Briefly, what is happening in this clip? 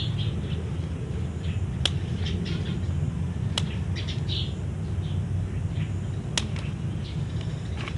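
Hand pruning shears snipping bonsai twigs.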